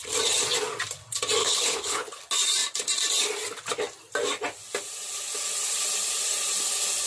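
A metal spoon stirring chicken in a yogurt and masala mix in a metal pot, in irregular scraping strokes. From about five seconds in, a steady sizzle as the masala fries over a high flame.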